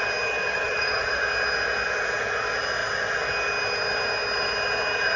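Small electric air pump running steadily as it blows up an inflatable plastic paddling pool: a constant whine over a rushing airy hiss.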